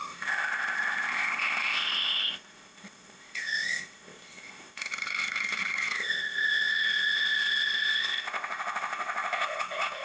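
Male Malinois Waterslager canary singing: a rolling trill that rises in pitch, then after a short pause a quick downward-gliding note, then a long held whistled note that drops a step partway through, and fast bubbling notes near the end.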